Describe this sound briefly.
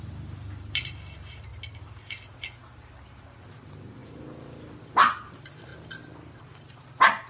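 A dog barking off and on.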